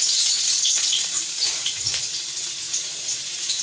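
Chopped garlic sizzling in a little hot oil in a steel kadhai: a steady hiss with scattered crackles, slowly dying down.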